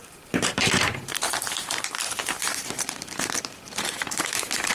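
Scissors cutting open a thin plastic bag about half a second in, then the bag crinkling and rustling as the rubber drive belts and idler tyres are tipped out of it.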